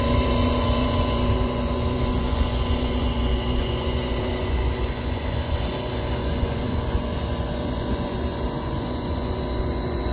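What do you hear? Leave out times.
Motor of a small radio-controlled model boat running with a steady whine.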